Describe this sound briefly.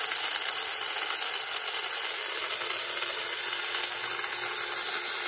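Small electric blade grinder running continuously while grinding dry wheat berries into flour: a steady high motor whine over grainy grinding noise.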